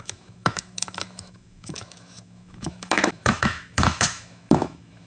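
Steel bearing race on a scooter steering stem being pried upward with a pry bar: small metallic clicks and scrapes, then a run of louder sharp knocks in the second half as the race works free.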